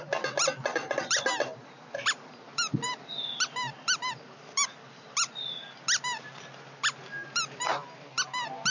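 A long uneven series of short, high squeaks, each rising and falling in pitch, about two a second, with a couple of brief higher chirps near the middle.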